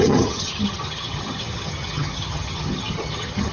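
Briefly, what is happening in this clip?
Water running from a kitchen tap with a steady hiss, with scattered clinks and knocks of dishes.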